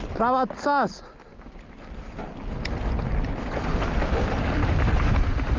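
A rider's two short shouts near the start, then a rush of wind on the camera mic mixed with mountain-bike tyres rolling over a dirt and rock trail, growing steadily louder as the bike gathers speed downhill.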